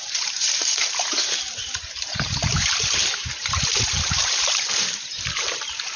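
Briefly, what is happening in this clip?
Shallow pond water sloshing and trickling as water hyacinth and a nylon fishing net are worked through it by hand, with the plants rustling and crackling.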